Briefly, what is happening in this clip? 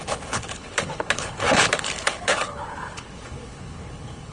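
Crisp cracks and crunches of cabbage leaves being snapped off the head and a knife cutting through the cabbage, as a run of separate sharp sounds.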